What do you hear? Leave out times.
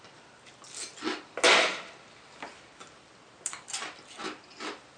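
Ice being crunched and chewed in the mouth close to the microphone: an irregular string of sharp crunches.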